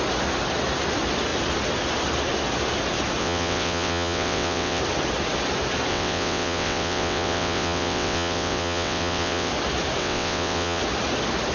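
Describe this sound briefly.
Heavy rain falling in a steady downpour, with runoff pouring off the edge of a canopy roof onto pavement. It makes a loud, even hiss.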